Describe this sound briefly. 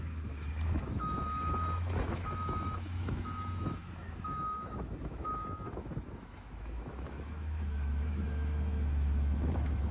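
A heavy vehicle's engine rumbling, swelling and easing.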